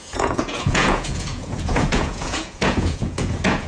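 A rapid, irregular series of knocks and bumps close to the microphone, starting about a third of a second in, with a heavy low thud under them.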